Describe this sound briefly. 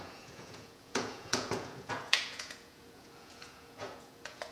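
Steel linear ball bearings and PVC pipe fittings clicking and knocking against each other and on a wooden table as the bearings are picked up and pushed into the slider base's elbows, a dozen or so scattered sharp knocks.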